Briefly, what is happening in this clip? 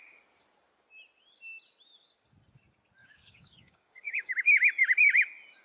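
Rufous-browed peppershrike (pitiguari) singing.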